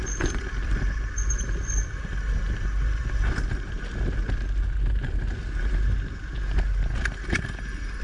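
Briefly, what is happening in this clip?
Mountain bike being ridden along a dirt singletrack: a steady low rumble of tyres and wind on the camera microphone, with repeated sharp knocks and rattles as the bike goes over bumps and roots.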